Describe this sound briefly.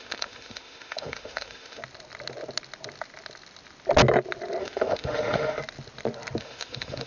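Underwater sound picked up by a diving camera: a string of sharp clicks and knocks.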